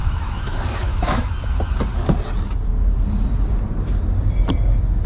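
A steel brick trowel scraping and tapping on bricks and mortar, a handful of short sharp knocks, over a steady low rumble.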